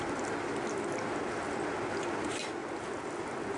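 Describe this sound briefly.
Steady rushing background noise, with a few light clicks and clinks of fingers working rice and curry on a steel plate.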